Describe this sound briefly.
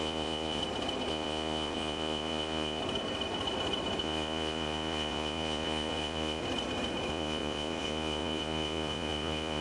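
Two Class 20 diesel locomotives running steadily with their train at a station platform.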